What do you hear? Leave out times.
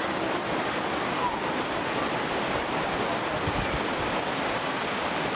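Heavy rain falling steadily on leaves and the ground, an even, unbroken hiss.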